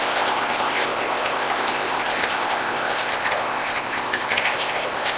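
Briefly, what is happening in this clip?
Steady rain falling, with drops pattering on a surface and scattered sharper ticks.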